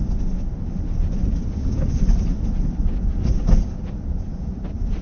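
Car on the move, heard from inside the cabin: a steady low rumble of road and engine noise, with a louder thump about three and a half seconds in.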